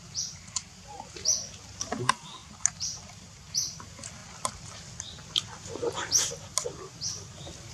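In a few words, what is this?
animal calls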